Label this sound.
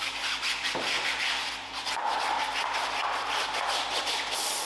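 brush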